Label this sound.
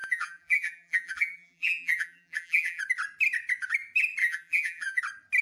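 bulbul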